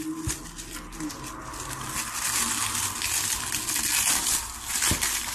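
Clear plastic wrapping film crinkling and rustling as it is handled and peeled off a boxed battery by hand, with a few sharp crackles near the end.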